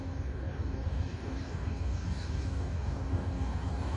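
Amtrak diesel passenger locomotives idling at a standstill: a steady low rumble with a faint steady hum. Near the end a car approaches on the road.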